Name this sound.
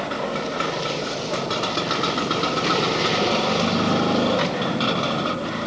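vehicle engine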